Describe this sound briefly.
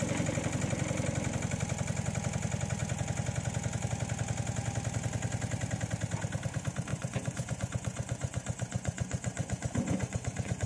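Ruggerini diesel engine of a Toselli crawler-loader running with a steady, rapid chugging beat while the machine drives.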